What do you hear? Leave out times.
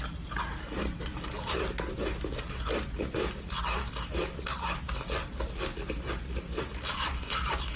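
A person biting and crunching into a frosty block of ice: a dense, irregular run of crisp crackles and crunches over a steady low hum.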